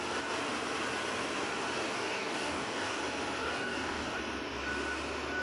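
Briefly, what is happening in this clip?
Motor grader's diesel engine running steadily under load, with its backup alarm beeping at an even pace.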